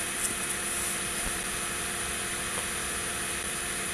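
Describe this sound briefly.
Steady room tone: a low electrical hum and hiss.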